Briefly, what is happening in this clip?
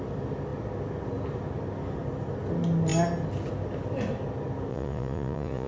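A steady low hum runs throughout.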